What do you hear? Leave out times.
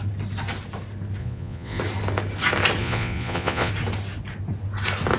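Soft rustling of a paperback picture book's pages as the book is lowered and its page turned, in irregular handling rustles with a few light clicks.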